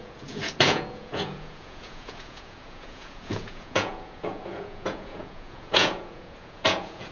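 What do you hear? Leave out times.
Irregular knocking and clattering of hard objects being handled, many sharp knocks with short ringing after some of them.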